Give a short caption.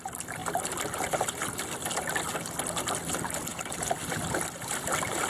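Water trickling and gurgling along the hull of a small sailing dinghy, a 1988 Bauer 10, as it moves through the water: a steady, continuous splashing with no break.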